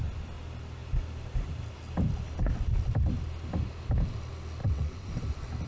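Water lapping and knocking against a kayak hull: a run of irregular dull knocks over a steady low rumble.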